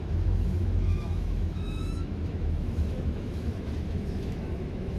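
Interior of a Scania articulated city bus driving slowly: a steady low engine and road rumble, with a brief high-pitched tone about a second or two in.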